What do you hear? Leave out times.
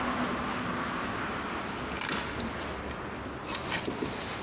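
Hand work in a car's engine bay around the coolant expansion tank and its hoses: irregular clicks, knocks and clunks of plastic and metal parts being handled and fitted.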